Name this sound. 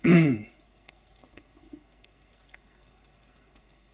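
computer mouse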